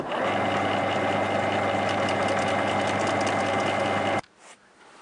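Metal lathe running as it faces the outer corners of a copper plate clamped to its faceplate: a steady machine hum with a fine crackle over it. It cuts off suddenly about four seconds in.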